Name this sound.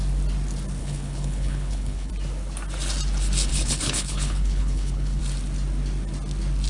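kitchen handling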